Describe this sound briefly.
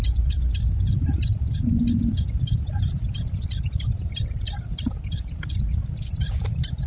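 Pond-side insect and bird ambience.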